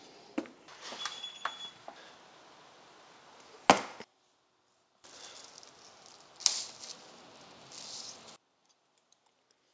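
Packaging being handled: a few light clicks and knocks, a sharp knock about three and a half seconds in, then the rustle of the plastic sleeve as the head unit is lifted out of its cardboard box, with two brighter swishes.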